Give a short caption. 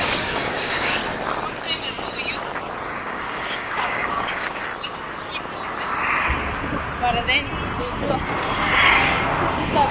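Street traffic on a busy town road: cars and motorcycles passing.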